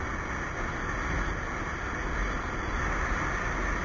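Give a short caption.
Riding motorcycle heard through an action camera's microphone: a steady rush of wind over the microphone, with low rumble from the motorcycle's engine and tyres on the road underneath.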